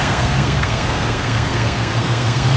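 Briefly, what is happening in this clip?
Steady outdoor background noise with a low hum underneath, like distant traffic on a wet night.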